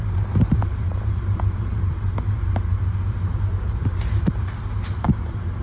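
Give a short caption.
A steady low hum, with a few short knocks.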